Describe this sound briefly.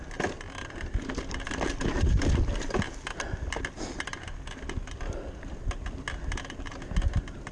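Giant Talon 3 29er hardtail mountain bike ridden along a dirt and leaf trail: tyres rolling over the ground, with constant small rattles and clicks from the chain and bike and repeated low thumps as it goes over bumps.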